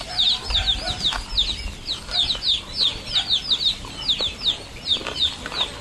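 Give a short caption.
A bird chirping.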